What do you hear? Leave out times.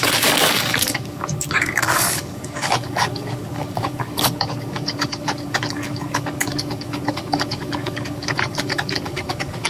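A person eating.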